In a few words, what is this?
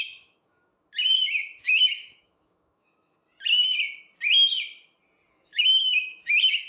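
cockatiel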